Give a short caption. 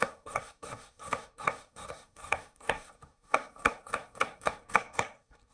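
Kitchen knife slicing an onion into half-rings on a wooden cutting board.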